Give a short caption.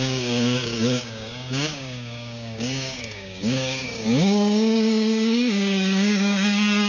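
Kawasaki KX85 single-cylinder two-stroke motocross bike being run in, its revs climbing and dropping again and again through the gears.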